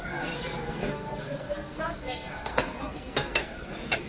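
Ceramic plates and metal cutlery clinking on a table as dishes are served, with several sharp clinks in the second half, over chatting voices.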